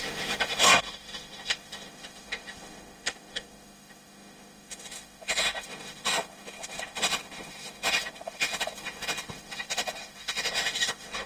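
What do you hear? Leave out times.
White paper being torn along the wavy edge of a plastic tearing ruler to give a rough, deckled edge.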